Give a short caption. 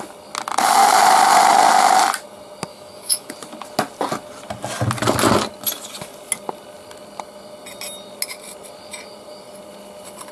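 Irregular light metallic clinks and taps as small steel parts are handled and set down on a hard workbench.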